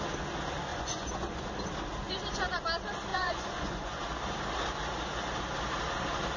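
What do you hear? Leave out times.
Vehicle engine and road noise heard from inside the cab while driving in rain: a steady low rumble with a hiss.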